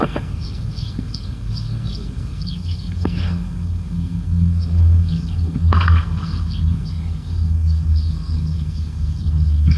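Three sharp cracks of a cricket bat striking the ball, about three seconds apart, over faint outdoor ground noise with bird chirps.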